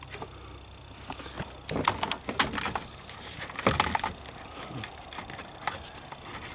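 Metal clicks and clinks of hand tools working bolts on a hybrid's high-voltage relay assembly. They come in a cluster about two seconds in and again around four seconds.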